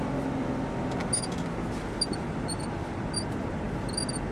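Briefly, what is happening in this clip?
Engine and tyre noise heard inside a moving car's cabin, steady.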